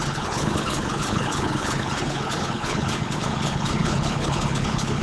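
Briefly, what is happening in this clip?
Trabant 601's two-cylinder two-stroke engine idling steadily, a little below its normal idle speed, while its alternator charges the batteries.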